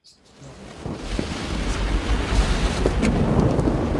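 Thunderstorm: steady rain with low rolling thunder, fading in about half a second in and growing steadily louder.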